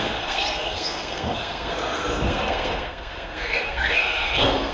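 Electric motors of radio-controlled short-course trucks whining as they accelerate and slow, the pitch rising sharply twice, with a few low thuds from the trucks on the track.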